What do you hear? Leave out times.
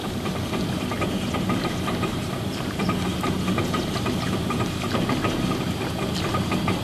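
Boat engine idling steadily, a low even hum with a faint higher whine over it and a few light ticks.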